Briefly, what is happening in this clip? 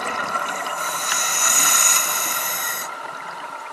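Scuba breathing underwater through a regulator.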